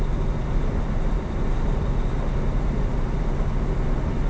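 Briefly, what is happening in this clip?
Steady drone of a semi truck running at highway speed, heard inside the cab: diesel engine hum mixed with tyre and road noise.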